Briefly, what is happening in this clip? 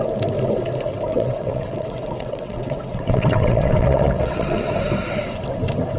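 Scuba diver's regulator breathing heard underwater.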